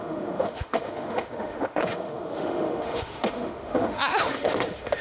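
Skateboard wheels rolling on rough concrete, broken by several sharp cracks of the board hitting the ground, about a second, two seconds and three and a half seconds in, and a quick clatter of hits near the end as it meets the concrete manual pad.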